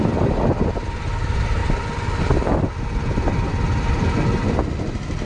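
Small tour boat's motor running while the boat is under way on the lake.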